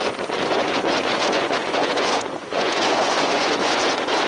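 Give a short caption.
Gale-force lodos wind, about force 7, blowing hard across the microphone over a rough sea, with waves breaking.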